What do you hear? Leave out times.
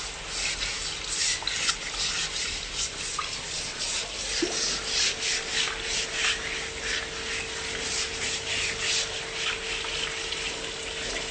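Stiff plastic brush scrubbing the wet skin of an animal carcass in quick scratchy strokes, with water running over wet concrete.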